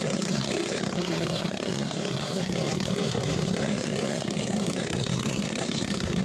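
Several racing cage karts' small engines running together at speed, making one steady, unbroken drone.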